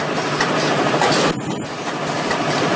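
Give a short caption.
Ultrasonic plastic welding machine firing weld cycles on kitchen sponge material.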